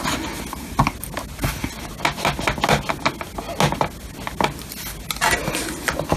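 Light taps and clicks as an ink pad is dabbed onto a rubber stamp and plastic stamping tools are handled and set down, with a soft rustle near the end.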